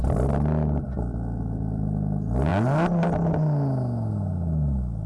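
Car engine sound under the channel's logo intro: the engine runs, revs up sharply about two and a half seconds in, then its pitch slowly falls away, and the sound cuts off abruptly at the end.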